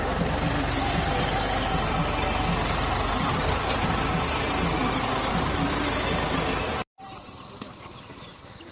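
Mahindra Yuvo 575 DI tractor's diesel engine running steadily, a low, even engine sound that stops abruptly about seven seconds in, leaving quieter outdoor background.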